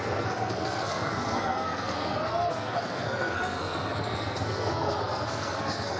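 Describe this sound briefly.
Basketball game in a gymnasium: a steady murmur of crowd chatter with a basketball bouncing on the wooden court, echoing in the large hall.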